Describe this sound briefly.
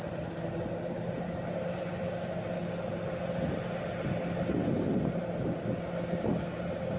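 Adtranz class 220 diesel-electric locomotive approaching slowly with a train of tank wagons, its engine running with a steady drone that grows gradually louder as it nears.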